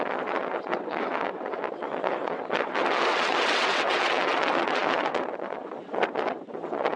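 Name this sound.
wind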